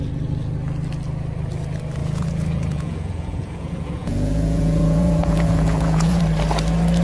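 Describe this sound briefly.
A car's engine running slowly as its tyre rolls over objects on asphalt.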